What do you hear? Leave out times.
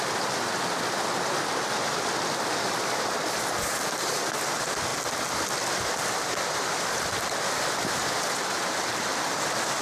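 Steady sound of a beck's running water, unchanging throughout.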